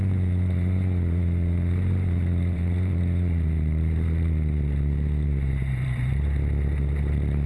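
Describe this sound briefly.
Briggs & Stratton World Formula four-stroke single-cylinder kart engine heard from on board at racing speed. Its revs climb steadily and drop briefly several times.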